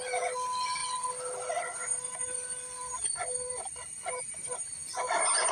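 Small electric drive motors and gearboxes of 1/12-scale RC crawlers whining at steady pitches as they crawl through mud. The whine cuts in and out with the throttle, and bursts of louder scrabbling noise come near the end.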